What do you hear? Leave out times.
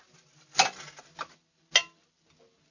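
Metal spoon clinking and scraping against a stainless steel pan as roasted potatoes are spooned in.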